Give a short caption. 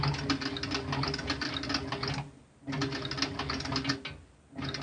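Cowboy CB3200 triple-feed cylinder-arm sewing machine stitching a leather dog collar, in three runs.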